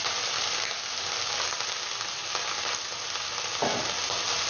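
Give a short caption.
Tomato wedges and onions sizzling in hot oil in a frying pan, a steady hiss with scattered crackles and pops as the tomatoes' juice meets the oil.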